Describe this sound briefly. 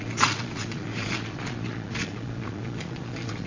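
Knife scraping and clicking against aluminium foil and a metal baking sheet, with foil crinkling, as the blade is worked under the membrane on the back of a rack of pork ribs.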